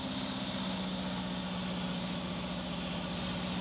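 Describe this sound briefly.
Van's RV-6 light aircraft's piston engine and propeller heard from inside the cockpit, running steadily.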